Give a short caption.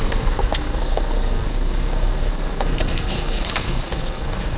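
Inside an off-road vehicle driving a muddy, rutted track: a steady low engine and tyre rumble with irregular clicks and knocks through it.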